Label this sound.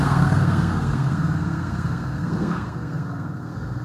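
motor vehicle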